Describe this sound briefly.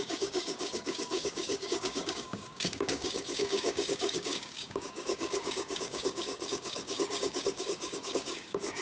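Blue colored pencil scratching back and forth on paper in rapid, even shading strokes, with a few brief pauses.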